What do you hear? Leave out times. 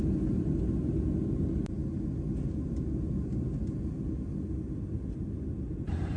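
Jet airliner cabin noise at a window seat over the wing: a loud, steady low rumble of the engines and rushing air while on the runway and in low flight.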